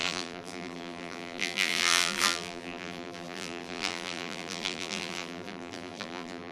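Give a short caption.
Rustling and crinkling as a toddler's new shoes are handled and put on her feet.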